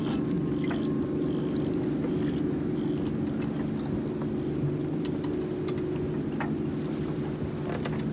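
A boat engine running steadily at an even speed, a constant low hum with a few faint clicks over it.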